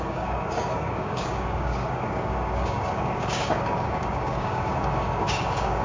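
A machine running steadily with a low hum, with a few faint knocks along the way.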